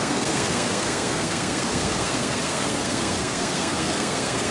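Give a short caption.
A normally small creek in flood, running as whitewater rapids: steady, loud rushing of churning water.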